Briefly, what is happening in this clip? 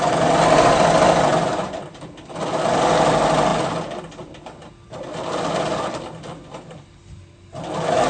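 Bernina domestic sewing machine with its stitch regulator, free-motion quilting.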